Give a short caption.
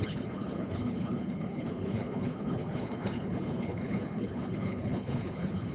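Electric street tram running along its rails, heard from inside the car: a steady rumble and rattle of the car body and wheels, with a few sharp clacks.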